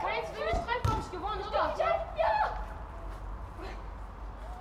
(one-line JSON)
{"title": "Bellevue Park, Bindermichl Tunnel, Linz - soccer field", "date": "2020-09-08 17:10:00", "description": "kids playing soccer\n(Sony PCM D50)", "latitude": "48.27", "longitude": "14.30", "altitude": "275", "timezone": "Europe/Vienna"}